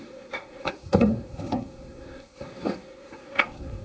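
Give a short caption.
Pry bar clicking, knocking and scraping against the edge of a Honda CVT oil pan as it is levered from the transmission case, in irregular strikes with a few duller knocks. The pan, probably stuck on its old sealant, is not yet coming free.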